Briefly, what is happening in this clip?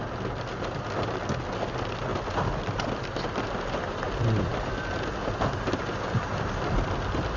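Steady rain pattering on the roof of a parked car, heard from inside the cabin over a low steady hum, with scattered small clicks and rustles of hand-eating from a plastic takeaway container.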